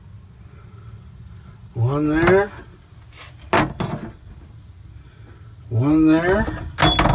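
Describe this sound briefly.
Metal flat washers clicking and clinking as they are handled and set down over the mounting holes in a cargo box floor.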